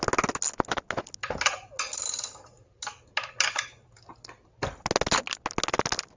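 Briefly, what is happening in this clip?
Ratchet wrench clicking in several quick runs as the rear axle nut of an electric scooter is loosened.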